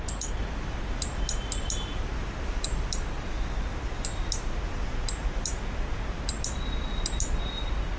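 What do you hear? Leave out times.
Computer mouse button clicking: about fifteen short double clicks, press and release, at an uneven pace, as a soft brush is dabbed onto a layer mask. A faint steady low hum lies underneath.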